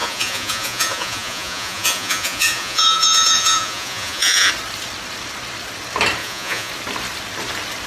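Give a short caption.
Kitchen utensils clinking and knocking against a glass measuring cup and a stainless skillet, in scattered clusters.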